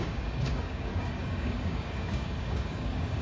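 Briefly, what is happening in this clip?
Hirakhand Express passenger train running on the rails: a steady rumble with occasional clicks of the wheels over rail joints.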